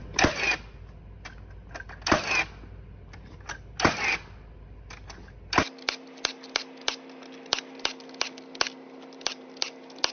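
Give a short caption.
Cordless framing nailer driving nails into a wooden floor joist.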